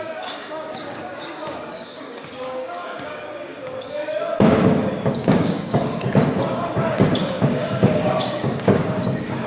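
Basketball being dribbled on a hardwood court in an indoor arena, steady bounces about twice a second starting about four and a half seconds in, with a louder thud near the end. Voices of players and spectators are heard throughout.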